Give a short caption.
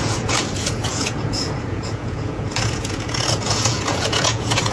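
Large metal scissors cutting through a sheet of card.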